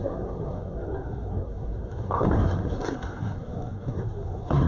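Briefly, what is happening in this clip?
Bowling alley sounds.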